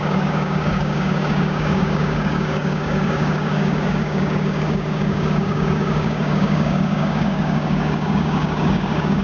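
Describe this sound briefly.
Ford six-cylinder flathead truck engine in a Funk-converted 1952 Ford tractor idling steadily with a low, even hum.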